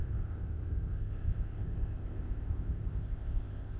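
Steady low rumble of a queue of cars stuck in traffic inside a concrete parking structure.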